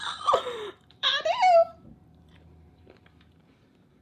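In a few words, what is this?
chewing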